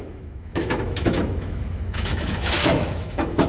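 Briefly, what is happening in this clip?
Short-barrelled AR-pattern rifle fired in a fast string of rapid fire, the shots so close together they nearly run together.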